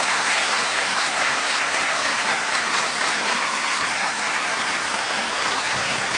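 Audience applauding steadily at the close of a talk.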